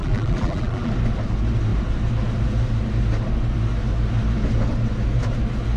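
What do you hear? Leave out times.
John Deere tractor's diesel engine running steadily under way, heard from inside the cab as a constant low drone, with a few faint clicks and rattles.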